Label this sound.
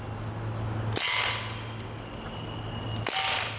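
pellet rifle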